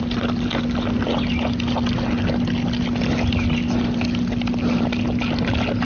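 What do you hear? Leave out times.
Piglets rooting and chewing with their snouts in the dirt.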